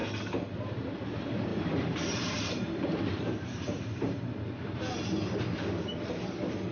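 Train cars rolling steadily past within a couple of feet on the narrow street-running track, with the continuous noise of wheels on rails.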